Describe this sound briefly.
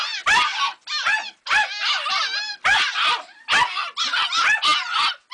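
A young Jagdterrier puppy and a red fox in a wire cage yelping, whining and screeching almost without pause. The calls come fast and high-pitched, wavering up and down.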